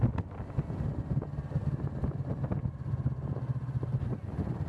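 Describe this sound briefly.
Wind buffeting the microphone on a moving motorcycle, with the Yamaha's engine running steadily underneath.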